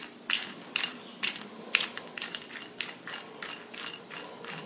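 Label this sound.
plastic nut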